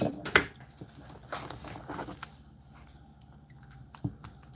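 Cooked blue crab shell cracking and crunching as it is picked apart by hand. There is a cluster of sharp cracks at the start, a few more about two seconds in, then only faint clicks.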